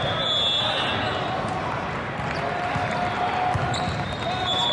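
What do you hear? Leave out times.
Indoor volleyball game sounds in a large hall: a hubbub of players' and spectators' voices, shoes squeaking on the court, and the ball being struck and bouncing a few times.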